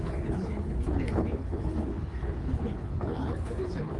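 Steady low rumble of a suspended monorail car running along its track, heard from inside the car.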